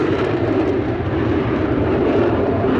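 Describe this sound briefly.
Jet engines of four Blue Angels F/A-18 Hornets flying in diamond formation: a loud, steady jet roar that slowly drops in pitch.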